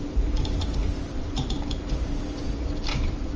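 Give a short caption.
Soldering iron working the solder pads of a USB flash drive's circuit board.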